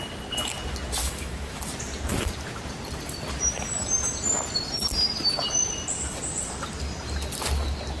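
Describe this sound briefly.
Footsteps on a forest track, irregular clicks with a few louder steps, while birds call.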